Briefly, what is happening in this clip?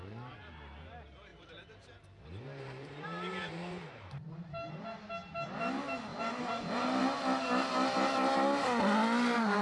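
Rally car engines revving hard, the pitch climbing and dropping again and again through gear changes and lifts. The sound comes as several passes cut one after another, each ending in a sudden break.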